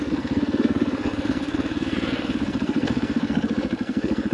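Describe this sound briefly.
KTM 500 EXC four-stroke single-cylinder dirt bike engine running under way, its revs rising and falling continually with the throttle. A few sharp knocks and clatter from the bike over rough ground.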